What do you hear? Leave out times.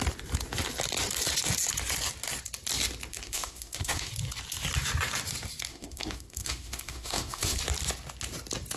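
A foil-lined trading-card pack wrapper being torn open and crinkled by hand: an irregular crackling tear.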